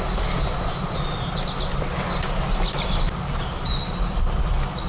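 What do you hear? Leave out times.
Birds chirping and singing, with a low steady rumble underneath, broken by scattered clicks and knocks from the Alu-Cab roof tent's hard shell being folded down and latched shut.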